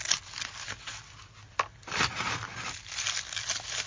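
Paper rustling and crinkling as note-paper sheets and a thin checkered paper sheet are handled, with a few light taps, one sharper near the middle.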